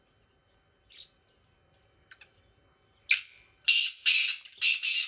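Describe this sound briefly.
Caged black francolin calling. A few short, soft notes come first.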